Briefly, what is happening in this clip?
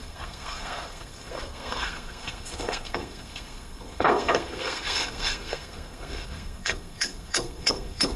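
Tapping on the seized pin of a tractor PTO shaft to free it and seat the shaft.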